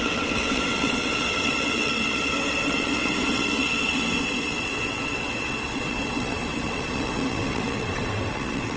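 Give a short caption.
Thameslink Class 700 (Siemens Desiro City) electric multiple unit pulling into the station and slowing, with steady high whining and squealing tones over its running noise that fade away as it slows.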